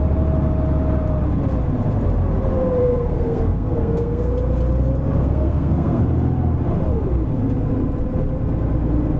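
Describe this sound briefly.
Mitsubishi Fuso Aero Star (QKG-MP37FK) city bus under way, its diesel engine droning low and steady.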